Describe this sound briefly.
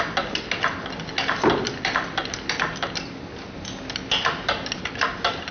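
Hydraulic engine hoist (cherry picker) being pumped by hand to raise a heavy load, with sharp clicks and clanks in irregular clusters as the handle is worked.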